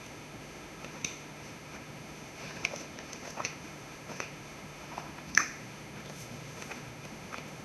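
A person chewing food close to the microphone: faint, scattered small crunches and mouth clicks, the sharpest about five and a half seconds in.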